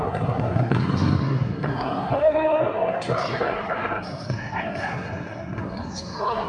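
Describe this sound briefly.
A basketball game in a gymnasium: a ball dribbling and bouncing on the hardwood court among players' shouts and calls.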